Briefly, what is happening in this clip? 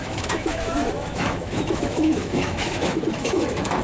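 Several racing pigeons cooing, low wavering coos overlapping one another, with scattered light clicks and taps.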